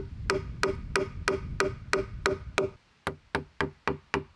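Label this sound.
axe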